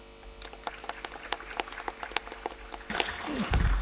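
Light, scattered applause from a small audience: sparse, uneven handclaps, a few at a time, with a low thud near the end.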